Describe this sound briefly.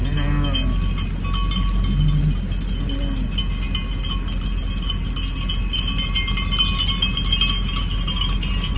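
Bells on sheep in a passing flock clinking and tinkling continuously.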